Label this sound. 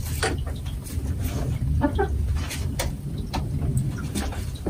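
chicken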